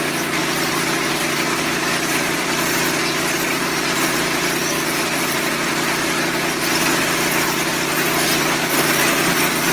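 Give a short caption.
V-Tex 400 stucco sprayer running steadily while color coat is sprayed from the gun: a constant machine hum under an even hiss of air and material.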